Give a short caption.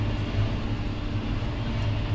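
John Deere tractor engine running steadily under load while pulling a subsoiler, heard from inside the cab as a constant drone with a steady low hum.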